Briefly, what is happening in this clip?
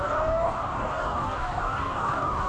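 Motorcycle engine running steadily under a dense rush of noise.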